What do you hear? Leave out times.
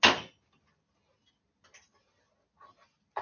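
A pot knocking against a gas stove's grate and a wooden spoon stirring thick, sticky green-plantain fufu in it.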